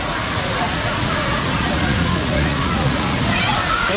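Steady rushing and splashing of water from a waterfall pouring into a lazy river, with faint voices near the end.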